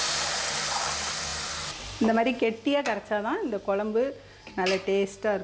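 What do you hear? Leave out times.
Loud sizzle of a wet tamarind masala paste poured into hot oil and fried shallots in a steel kadai.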